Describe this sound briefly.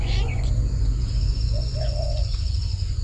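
Small kittens mewing.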